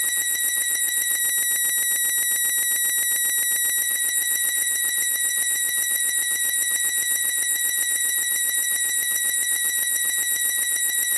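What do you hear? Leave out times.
A boy's high-pitched squeal held as one unbroken steady tone, never changing in pitch or loudness.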